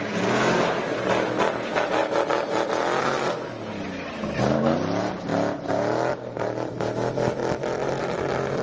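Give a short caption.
Full-size pickup truck engines revving up and down hard while the trucks spin donuts, with tyre noise under them.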